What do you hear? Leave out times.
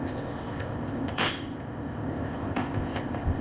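Steady low mechanical hum, with three sharp knocks or taps.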